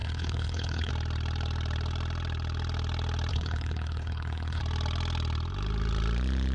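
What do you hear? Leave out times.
Twin-turbo flat-six of a 2017 Porsche 911 Carrera (991.2) through a titanium exhaust, heard from inside the cabin.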